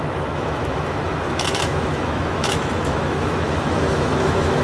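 Norfolk Southern freight train's GE Dash 8 diesel locomotives approaching: a steady low engine rumble that grows louder, with two brief crackles a little over a second apart near the middle.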